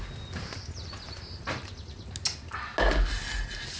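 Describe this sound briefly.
Food-preparation sounds.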